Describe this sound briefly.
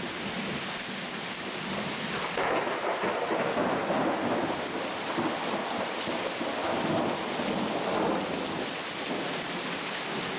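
Heavy rain falling steadily in a thunderstorm.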